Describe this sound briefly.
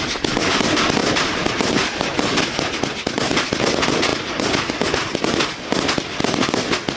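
An 81-shot, 500-gram firework cake firing.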